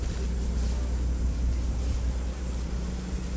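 A tour schooner's engine running steadily under way: a constant low drone, with a hiss of water and wind over it.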